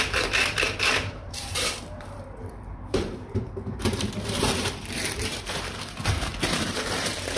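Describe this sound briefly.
Plastic bag of rice crinkling.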